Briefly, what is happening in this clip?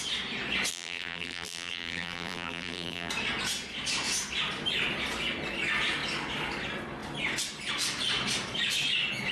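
Several budgerigars chattering and squawking without a break: a busy warble of chirps with many sharp clicks mixed in.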